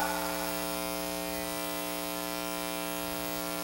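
A quiet, steady electrical hum from the sound system, the room's reverberation of the last spoken word fading away right at the start.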